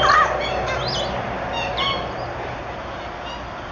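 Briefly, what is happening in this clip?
Mixed calls of waterfowl and other birds around a park pond: many short calls, some rising in pitch.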